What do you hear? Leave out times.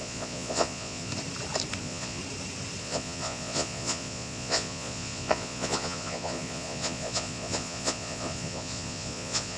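Kitchen knife chopping green leaves on a wooden board.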